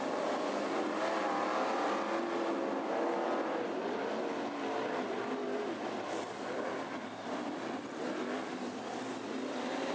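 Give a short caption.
A pack of BriSCA F1 stock cars racing, their V8 engines revving up and easing off through the bend, several engine notes rising and falling over one another.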